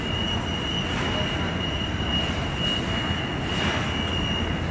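Steady low rumble of construction-site and city noise, with a thin high whine held for about five seconds that cuts off near the end.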